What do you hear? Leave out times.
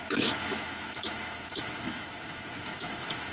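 Computer mouse clicking as the 3D view is navigated: faint, irregular clicks, several in quick pairs.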